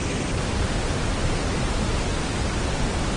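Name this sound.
pink noise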